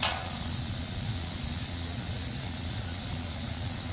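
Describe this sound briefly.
Food sizzling steadily on a hot steel teppanyaki griddle.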